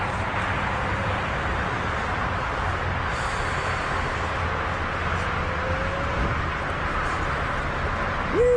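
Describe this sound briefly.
Onewheel electric skateboard ridden off-road: a steady rush of wind and tyre noise, with the hub motor's whine gliding up and down.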